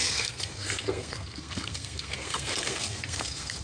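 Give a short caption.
People chewing, smacking and tearing at roasted crocodile meat, with many short, irregular crackles and wet mouth sounds.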